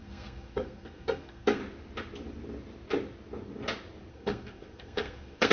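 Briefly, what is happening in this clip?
Irregular small clicks and light plastic knocks from a hot glue gun being worked along a vacuum cleaner's plastic HEPA filter frame, with a faint steady hum underneath.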